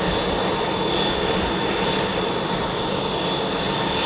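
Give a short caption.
Airbus A320-200's twin turbofan engines at taxi idle as the jet rolls past: a steady high whine over a broad rushing hum.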